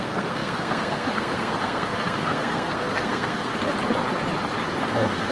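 Steady rushing of a flowing river close by, an even wash of water noise with no breaks.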